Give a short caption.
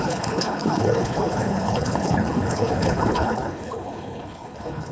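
Underwater ambience picked up by a GoPro in its housing on the reef: a steady low rushing water noise with many faint scattered clicks and crackles.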